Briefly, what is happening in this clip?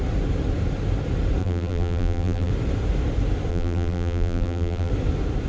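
Car cruising at highway speed, heard from inside the cabin.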